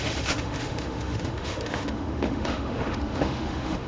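Irregular knocks, clicks and clatter of things being handled and moved about inside a motorhome, over a steady low hum.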